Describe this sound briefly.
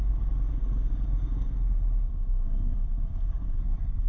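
Apollo DB36 dirt bike's engine running on a ride, the revs rising and easing off several times, over a heavy low rumble.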